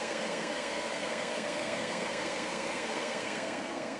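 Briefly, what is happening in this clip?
Car climate-control blower fan running with a steady rush of air from the vents.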